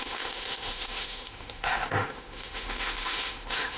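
Scissors cutting through a thin plastic mailer bag, the plastic crinkling as it is handled and opened, with a sharper click about two seconds in.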